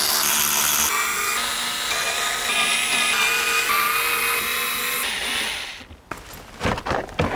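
Cordless screwdriver running for about six seconds as it undoes the screws of a plastic car underbody tray, its motor tone shifting in steps. Then, near the end, scattered knocks and rustles as the loosened plastic tray is pulled down by hand.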